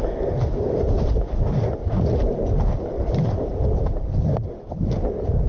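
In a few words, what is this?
footsteps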